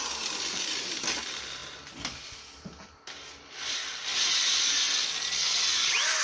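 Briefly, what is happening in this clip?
Electric motor spinning the oil pump drive shaft of a small-block Mopar 318 while it is held against an abrasive sponge to polish out light scoring.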